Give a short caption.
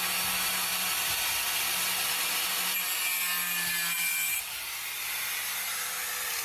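Corded angle grinder grinding steel studs off a car's engine bay.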